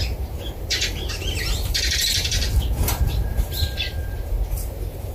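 Small wild songbirds chirping faintly: a quick flurry of high chirps between about a half and two and a half seconds in, then a few scattered calls, over a low steady background rumble.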